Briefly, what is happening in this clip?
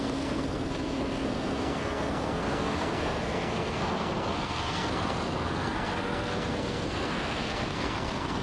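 Kawasaki Ninja 400's parallel-twin engine running hard at racing speed, its pitch rising and falling with the throttle and gears, under heavy wind noise on the bike-mounted camera.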